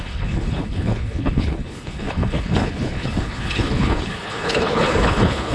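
Midland Railway 4F 0-6-0 steam locomotive No. 43924 running slowly past on the adjacent track, with rail clatter under its wheels. It grows louder about two-thirds of the way in as it draws alongside, over wind buffeting the microphone.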